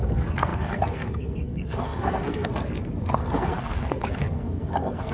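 Shallow water splashing and sloshing as a person wades through it, with uneven splashes from the steps.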